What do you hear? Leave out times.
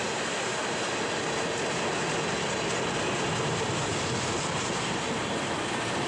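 Freight cars of a mixed manifest train, tank cars and covered hoppers, rolling steadily past on steel wheels: a loud, even rolling noise of wheels on rail that holds at the same level throughout.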